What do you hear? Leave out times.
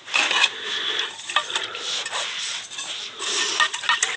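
Dish brush scrubbing inside a metal camping pot in rinse water, with quick scraping strokes and light clinks of metal.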